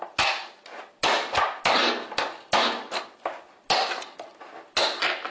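Kitchen knife point stabbed again and again into the lid of a tin can to open it: about nine sharp metallic knocks, roughly one a second, each with a short ringing tail.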